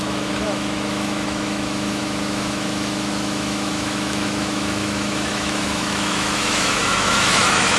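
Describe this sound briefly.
Diesel engine of a compact tracked excavator running steadily.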